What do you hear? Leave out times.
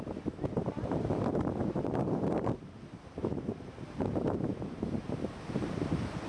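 Wind buffeting the microphone on a moving lake cruise boat, rising and falling in gusts.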